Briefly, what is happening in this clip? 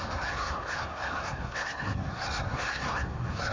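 A flock of Canada geese flying overhead, many birds honking at once in a continuous, overlapping chorus.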